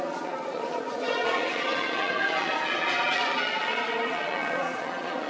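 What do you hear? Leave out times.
Change ringing on St Paul's Cathedral's ring of twelve bells, rung half-muffled: a continuous stream of struck bell notes.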